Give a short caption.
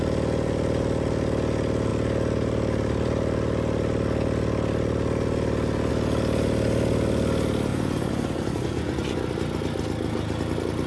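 1956 Rhonson moped's small single-cylinder two-stroke engine running steadily while being ridden.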